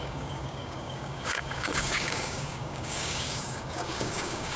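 A folded sheet of printer paper being pressed and creased against a wooden bench. There are two sharp paper crackles about one and a half seconds in, then soft rubbing as fingers run along the fold.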